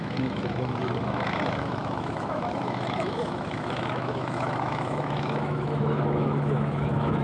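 Polikarpov Po-2 biplane's five-cylinder radial engine droning steadily as it flies overhead, growing louder about four and a half seconds in. People can be heard talking over it.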